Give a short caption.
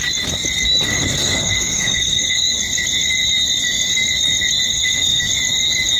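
Steady night chorus of high-pitched trilling calls, several pitches held at once without a break, with a few faint rustles and knocks now and then.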